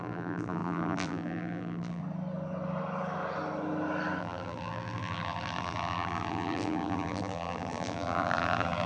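Gyrocopter engine and propeller droning steadily, growing gradually louder as the aircraft approaches. A short thump comes near the end.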